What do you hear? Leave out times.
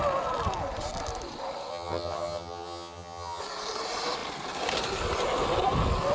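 Small vehicle engine running with a wavering pitch as the machine moves around a track.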